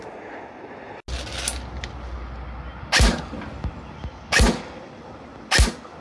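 Delta Armory Bravo Silent Ops ETU M4 airsoft electric gun firing three single shots, each a short sharp pop, about a second and a half apart in the second half.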